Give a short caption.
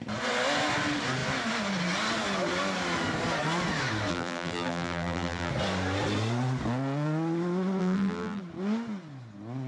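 Rally car engines driven hard on gravel stages, revving high and dropping again and again through gear changes as several cars pass in turn.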